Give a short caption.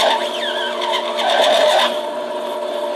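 Metal lathe running with a steady whine as a turning tool cuts a spinning acrylic pipe-stem blank.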